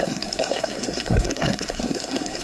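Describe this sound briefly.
Underwater sound picked up by a camera in the water over a coral reef: a bubbling, gurgling water hiss with many scattered sharp clicks and a few louder low knocks.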